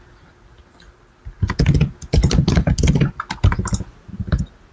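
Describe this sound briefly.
Typing on a computer keyboard: quick runs of keystrokes in four bursts with short pauses between them.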